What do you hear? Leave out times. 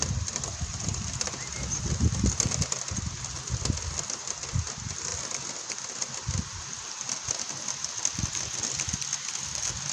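Steady thunderstorm rain falling, with many drops ticking on nearby surfaces.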